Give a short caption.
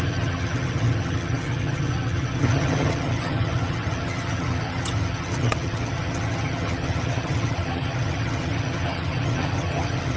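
Diesel multiple unit's underfloor engine running steadily under power, heard from inside the carriage.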